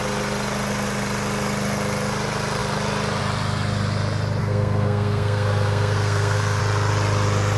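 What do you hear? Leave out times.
Craftsman M260 lawn mower's 163cc Briggs & Stratton engine running steadily as the mower is pushed over the grass, mowing.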